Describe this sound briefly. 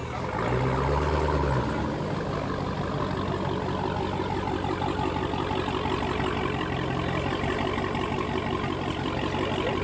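Dodge Charger SRT's V8 running at low speed through its exhaust as it rolls past.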